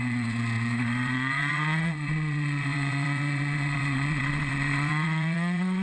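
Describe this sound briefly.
KTM 144 SX supermoto's 144 cc two-stroke single-cylinder engine under hard riding.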